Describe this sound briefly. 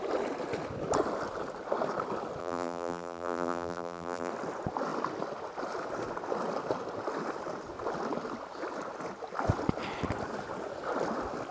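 River water lapping and sloshing close to the microphone, a steady churning with many small splashes.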